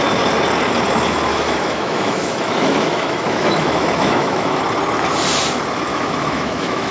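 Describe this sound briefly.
Heavy diesel vehicles running at an industrial rail yard and crossing.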